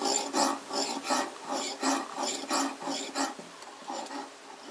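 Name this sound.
whetstone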